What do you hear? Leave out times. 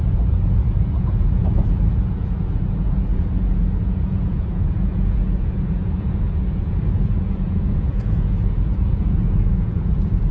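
Steady low rumble of a car driving at highway speed, heard from inside the cabin: tyre and road noise with the engine underneath.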